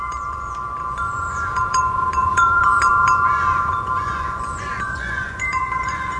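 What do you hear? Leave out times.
Metal tube wind chimes ringing, struck again and again so that several clear tones overlap and hang in the air.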